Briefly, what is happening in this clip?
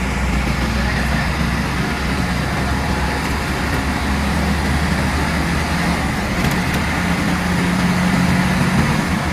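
Coach engine and road noise heard from inside the cab while the bus runs at highway speed. The engine's low hum shifts in pitch as it pulls and eases.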